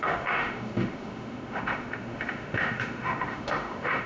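Small glass essential-oil bottles and their caps clicking and knocking as they are capped, set down on the table and picked up: a string of about ten short clicks, the loudest about half a second and almost three seconds in.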